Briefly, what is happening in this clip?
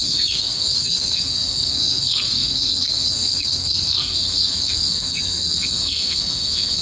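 Steady, high-pitched chorus of insects, with many brief faint chirps scattered through it.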